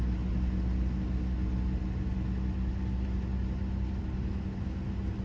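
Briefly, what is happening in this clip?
Bus engine and road noise, a steady low rumble.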